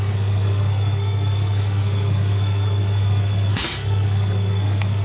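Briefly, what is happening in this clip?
Homemade 20-bar compressed-air valve system releasing short sharp bursts of air over a steady loud low hum.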